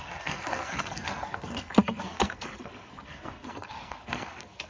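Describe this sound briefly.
Pigs slurping and sloshing whey in a wooden log trough as it is poured in from a bucket.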